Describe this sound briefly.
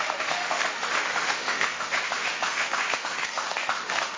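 A group of people applauding, dense steady hand clapping.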